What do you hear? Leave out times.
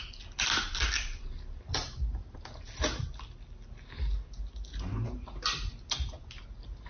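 Close-up eating of snow crab legs: sharp snaps and clicks of the shell being broken and picked apart by hand, at irregular intervals, with chewing and wet mouth sounds between them.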